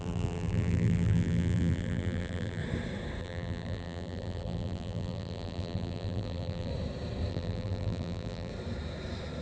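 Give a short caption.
Steady low mechanical drone of a tugboat's machinery running.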